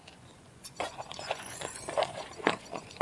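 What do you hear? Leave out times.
Hands rummaging in a clear plastic tackle box and picking out a lure: irregular clicks, rattles and crackles of plastic.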